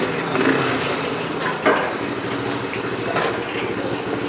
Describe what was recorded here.
gong wat sangwet witsayaram bangkok